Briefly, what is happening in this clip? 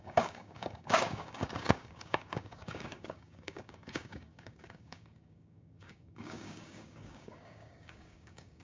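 Foil trading-card packs and their wrapping crinkling and being torn open by hand, in several bouts of sharp crackling with short lulls between them.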